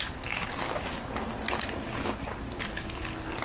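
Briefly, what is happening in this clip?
Close-up eating sounds of people biting into and chewing crispy fried chicken: irregular crisp crunches and wet chewing.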